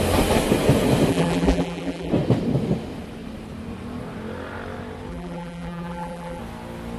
Traffic Sound, Train traveling through the sound, Beside the railway tracks
Zoom H2n MS+XY
Yuli Township, Hualien County, Taiwan, October 2014